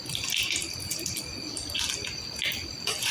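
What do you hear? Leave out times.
Bare hand squeezing and mashing soft roasted eggplant, boiled potato and tomato in a steel bowl: faint, irregular wet squelches. A steady high-pitched tone runs underneath.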